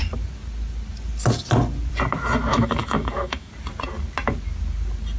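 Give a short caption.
Light clicks and knocks of an LED circuit board and soldering iron being handled and moved about on a work mat.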